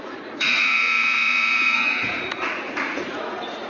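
Gym scoreboard horn sounding once, a loud steady tone lasting about a second and a half, as the game clock runs out at the end of the period.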